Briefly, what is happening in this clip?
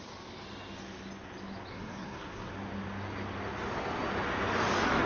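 Road traffic: a car passes by on the street.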